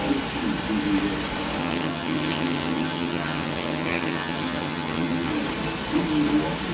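Sliced mushrooms frying in a pan over a gas burner, a steady sizzle. Faint low voices come and go under it.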